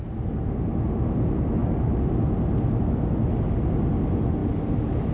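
Diesel train at a station platform, its engine running with a steady, loud, deep rumble and a faint hum.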